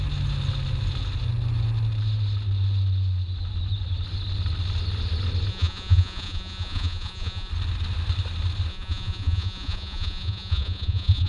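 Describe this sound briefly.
BMW E30 318iS's 1.8-litre four-cylinder engine driven hard.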